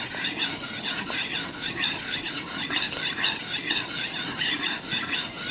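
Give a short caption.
Kitchen knife blade pushed back and forth over a wet whetstone: a steady scrape of steel on stone, stroke after stroke without a break. It is sharpening a dull knife, part of a run of 150 strokes on one side.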